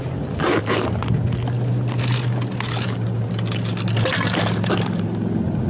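Crunching and crackling as ice-fishing gear is handled at a hole in the ice. There are a few sharp cracks about half a second in and a louder crack past the middle, over a faint steady low hum.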